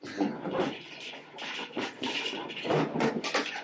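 Clattering, rattling and knocking of plastic children's toys being handled and moved about, with sharper knocks around the middle and near the end.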